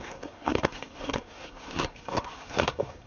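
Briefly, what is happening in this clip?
Close-miked crunching and chewing of ice: soft freezer frost and frozen red ice domes bitten in quick, crisp strokes.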